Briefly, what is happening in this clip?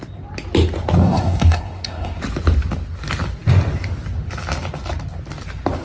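Box cutter slicing along a plastic bubble-wrap mailer, with the plastic crinkling and crackling. Scattered sharp clicks and taps run through it.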